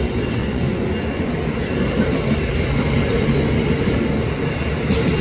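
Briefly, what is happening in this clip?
Amtrak passenger train passing close by at speed: steady rumble of steel wheels on rail with a rapid clatter of ticks.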